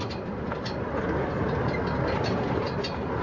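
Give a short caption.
Small park ride train running along its narrow-gauge track: a steady rumble and rattle from the cars and wheels, with frequent sharp clicks.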